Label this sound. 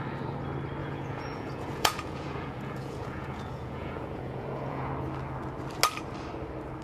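softball bat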